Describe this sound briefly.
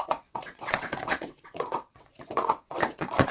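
Plastic sport-stacking cups (Speed Stacks) being stacked and unstacked at speed in a cycle stack: a rapid, unbroken run of clacks and taps as the cups slide and knock together.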